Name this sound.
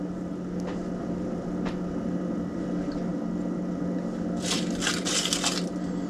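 garlic peeling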